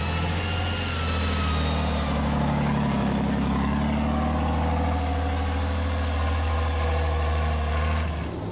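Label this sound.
diesel engine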